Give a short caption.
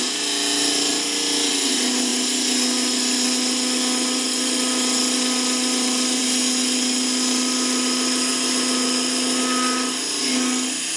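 Record Power wood lathe running while a turning tool hollows the inside of a spinning mulberry blank: a steady hum under the hiss of the cut.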